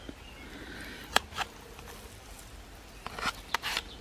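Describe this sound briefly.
Woodland ambience: small birds singing.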